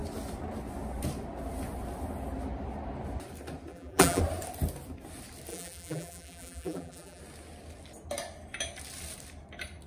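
Metal parts of an IKEA Ranarp work lamp being handled while it is unpacked and put together: a sharp knock about three and a half seconds in, then scattered clicks and clinks.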